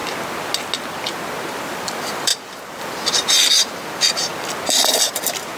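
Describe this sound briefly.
A fork clinking and scraping against a small metal camp pot, in scattered light clicks.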